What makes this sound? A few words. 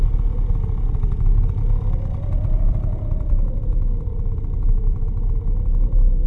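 music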